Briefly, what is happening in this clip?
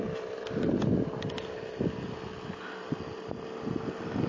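Paramotor, the backpack propeller engine of a powered paraglider, droning as it flies in low.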